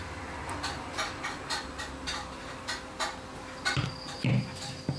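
Light, irregular clicks and taps, two or three a second, from kitchen utensils against a stainless-steel saucepan as golden syrup is poured in. A heavier knock comes about three-quarters of the way through.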